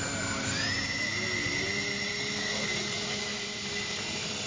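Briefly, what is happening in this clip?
Twin 70 mm electric ducted fans of a radio-controlled Boeing 737 MAX model running on the ground with a steady high whine while it taxis.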